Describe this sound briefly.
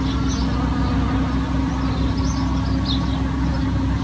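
Steady low hum, with scattered faint bird chirps above it.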